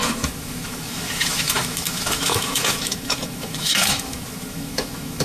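Cordless drill and a plastic surge protector being handled against a wooden floor joist: scattered small clicks and knocks, with one sharper knock about two-thirds of the way in, over a steady low hum.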